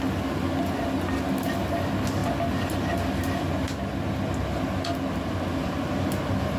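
Cumin seeds and whole spices frying in hot mustard oil in a nonstick pan, stirred with a wooden spatula: a steady sizzle over a low hum, with scattered small clicks and scrapes from the spatula.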